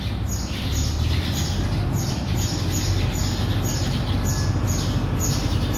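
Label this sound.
bird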